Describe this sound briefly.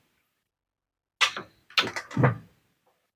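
Hand tools clicking and knocking against the metal parts inside an opened electric rice cooker, in a handful of separate strikes.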